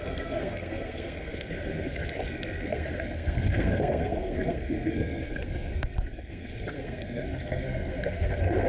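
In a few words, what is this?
air bubbles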